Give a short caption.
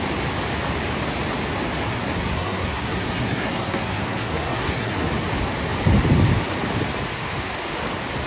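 Eagle Falls cascading over granite boulders: a steady rush of white water.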